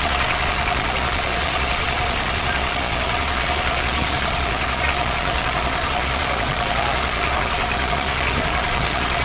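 Tractor engines idling steadily, a low even chugging, with a thin steady tone over it.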